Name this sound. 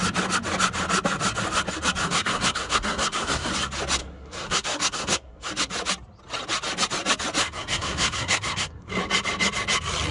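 hand saw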